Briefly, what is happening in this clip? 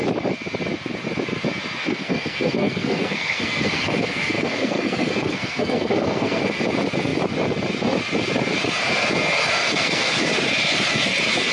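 Handley Page Victor K2's four Rolls-Royce Conway jet engines running as the aircraft taxis past on the runway.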